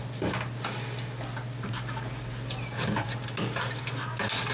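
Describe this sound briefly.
Small plastic wire connectors clicking and tapping as the CCFL backlight lamp leads are handled and plugged into the TV's inverter board on its metal chassis: irregular short clicks, a dozen or so, over a steady low hum.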